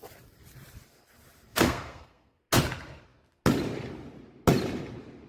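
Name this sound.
fireworks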